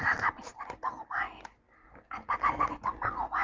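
A woman speaking in a soft whisper, with a short pause about halfway through.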